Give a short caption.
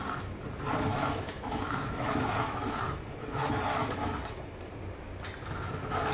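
Hand-cranked metal table-top pencil sharpener being turned.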